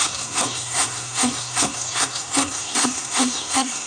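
Battery terminal cleaner's wire brush scraping a battery post as it is twisted back and forth, in even rasping strokes about two to three a second, cleaning the post so the terminal clamp makes good contact.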